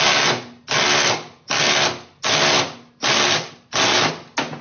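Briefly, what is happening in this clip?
A ratchet turning the 24 mm bolt of a Pittsburgh strut spring compressor, tightening it to squeeze the coil spring further.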